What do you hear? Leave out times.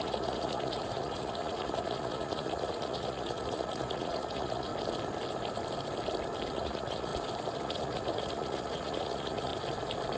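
9Barista stovetop espresso maker brewing.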